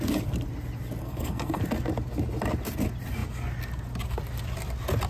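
Cardboard shoebox handled on the ground: scattered small knocks, scrapes and rustles as its lid is worked off.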